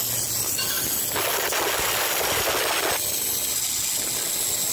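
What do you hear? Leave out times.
Robotic MIG/MAG welding arc from a Kemppi Kemparc welder on a Fanuc robot, hissing steadily.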